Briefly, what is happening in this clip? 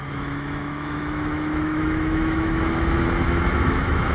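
Wind buffeting the microphone over the running engine of a 1985 Suzuki GS700ES inline-four motorcycle at road speed.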